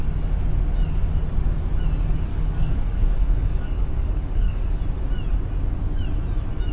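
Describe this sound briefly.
Harbour ambience: a steady low rumble of boats and water, with short, high chirping bird calls scattered throughout.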